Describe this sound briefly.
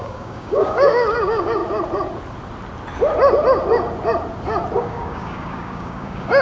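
A dog vocalizing in three bursts of quick, rising-and-falling yodelling yips.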